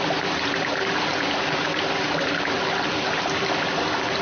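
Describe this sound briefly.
Hot-spring water pouring and splashing into a bath.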